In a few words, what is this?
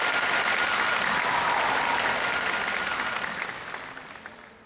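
audience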